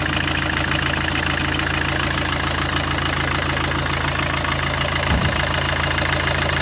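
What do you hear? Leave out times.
Citroen Evasion's 2.0 HDi DW10ATED (RHZ) four-cylinder common-rail turbodiesel idling steadily, with an even, rapid diesel clatter over a low hum.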